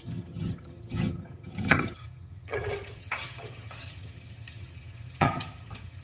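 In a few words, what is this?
knife chopping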